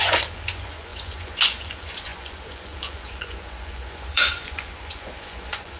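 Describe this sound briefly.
Soup being ladled into a ceramic bowl: a metal utensil clinks sharply against the pot and bowl several times.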